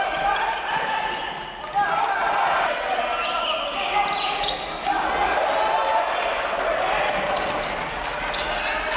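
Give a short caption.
Live basketball game sound: a ball bouncing on a hardwood court with short sharp knocks, under near-continuous shouting voices from players and the bench.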